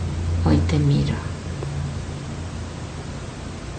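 A woman speaking a few soft, low words about a second in, over a steady low hum.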